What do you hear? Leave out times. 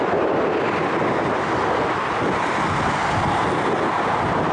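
Gusty wind buffeting the microphone, swelling in low rumbles a couple of times, over a steady rushing noise of distant jet aircraft.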